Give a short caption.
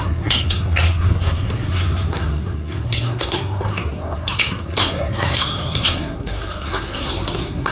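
A person chewing and biting chicken close to the microphone: irregular small smacks and clicks of eating, over a faint low hum.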